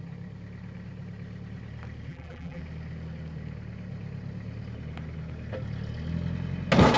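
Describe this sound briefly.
Toyota Hilux pickup's engine running as the truck reverses slowly, its note rising and falling a little.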